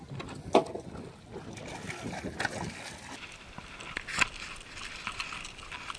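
Water splashing against a small boat and streaming off a landing net as it is hauled aboard, with a few sharp knocks against the hull, the loudest about half a second in.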